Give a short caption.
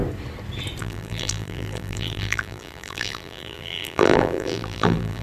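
Aluminium cooking pot handled on the gas stove.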